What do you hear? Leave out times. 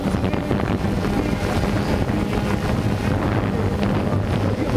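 Multirotor drone's motors and propellers running with a steady drone and hum, with wind buffeting the onboard camera's microphone.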